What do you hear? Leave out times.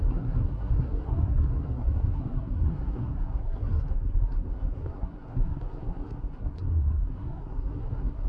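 A car driving in heavy rain on a wet road: a steady low rumble of engine and tyre noise under an even rain hiss, with a few faint clicks.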